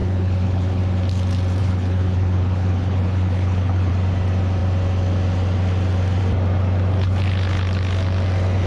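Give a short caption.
Rayco RG50 stump grinder running at a steady speed while its cutter wheel grinds a stump.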